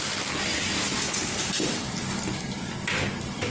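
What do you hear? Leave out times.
Scattered soft knocks from a handheld phone being carried and handled while walking.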